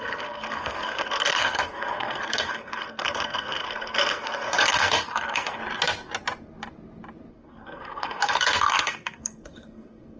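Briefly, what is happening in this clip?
Marbles rolling around translucent plastic marble-run funnels and spirals.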